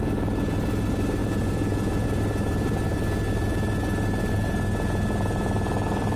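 Helicopter heard from inside its cabin in flight: a loud, steady drone of rotor and engine with a constant high whine.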